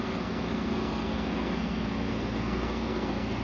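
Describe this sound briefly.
Ford 10-series tractor engine running steadily at idle after a cold start.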